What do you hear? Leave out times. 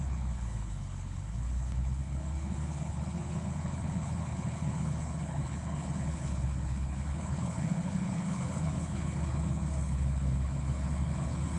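Mustang MTL325 compact track loader's diesel engine running steadily under load as it pushes dirt. A fainter whine wavers up and down in pitch above the engine's rumble.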